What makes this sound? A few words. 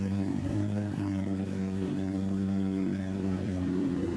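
race car engine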